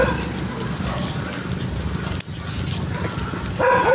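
A steady high insect drone with a series of short, pitched yelping calls, a couple at the start and a run of them again near the end. A single sharp click sounds a little past halfway.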